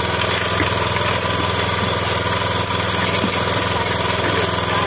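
An engine idling steadily with a low, even pulsing hum, with a few faint knocks over it.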